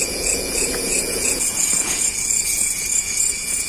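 Night-field crickets chirping in a steady high pulse, about four chirps a second, over a continuous insect trill. A low rustle of movement through grass fades out about one and a half seconds in.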